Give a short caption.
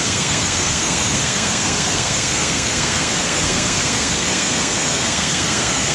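Kaparkan Falls, a wide multi-tiered cascade, pouring down its terraces: a steady, loud rush of falling water.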